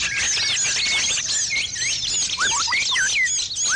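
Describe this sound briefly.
A layered bird-lure mix of many small songbirds calling at once: a dense, busy twittering of high, quick chirps.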